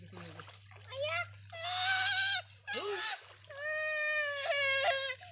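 A young girl's high-pitched cries, several long drawn-out calls with shorter ones between, as she wades into the river water. A steady low hum runs underneath.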